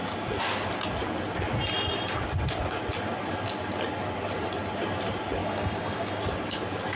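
Close-up eating sounds: wet mouth clicks and smacks from a person chewing chicken feet and gizzard curry with rice eaten by hand. There is a low thump about two and a half seconds in.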